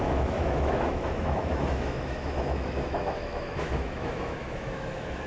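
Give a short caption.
Interior running sound of a Toei Mita Line 6500 series train braking into a station.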